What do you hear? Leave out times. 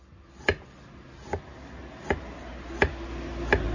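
Water running from a hose into a steel basin and splashing as bellflower roots are scrubbed by hand.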